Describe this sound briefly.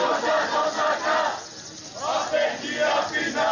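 A crowd of protesters chanting a slogan in unison.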